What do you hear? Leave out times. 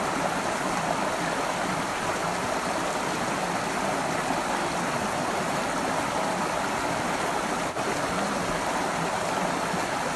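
Shallow rocky stream running, a steady, even rush of water.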